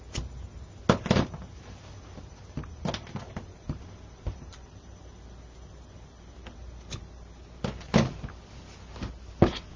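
Scissors snipping through loops of black wreath mesh: short, sharp snips at uneven intervals, about ten in all, some in quick pairs, with the loudest near the end.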